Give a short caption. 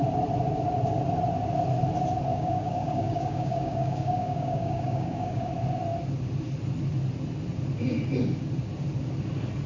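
Inside an MTR East Rail Line R-train as it slows to a stop at the platform: a steady low rumble.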